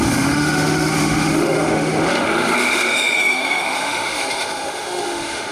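A V8 Mustang drag car held at steady revs on the start line, then launching about two and a half seconds in and accelerating hard down the strip, its engine note rising, dropping once at a gear change and rising again as it pulls away and fades.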